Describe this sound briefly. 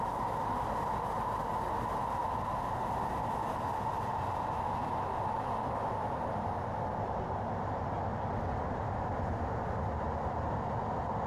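Kyoto Municipal Subway Series 50 train heard from inside a passenger car, running at a steady pace: a continuous rumble and roar of wheels on rail that holds an even level throughout.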